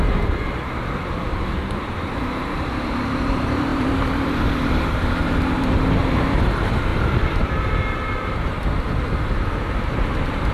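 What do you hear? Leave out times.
Honda Shine 125 motorcycle riding in city traffic: a steady rumble of engine, road and wind noise, with other vehicles around it.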